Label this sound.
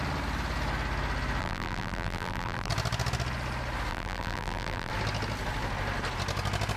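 tractor engine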